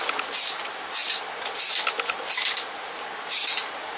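Aerosol spray-paint can giving about six short, high hisses of spray, with a few small clicks between them.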